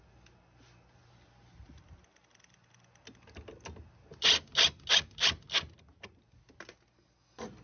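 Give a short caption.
Hands working on a gas furnace's inducer motor and pressure switch: scattered small clicks and rubs as parts and tubing are handled.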